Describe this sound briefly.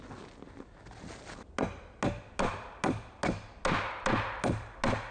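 Hand tools striking a wooden plank on a sawhorse.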